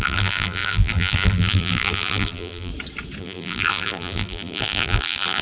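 Crinkly plastic snack wrappers of protein brownies being handled: a run of sharp crackles, a short pause near the middle, then more crackling.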